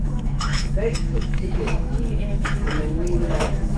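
Cutlery clinking against china plates several times, with faint conversation from other diners and a steady low hum underneath.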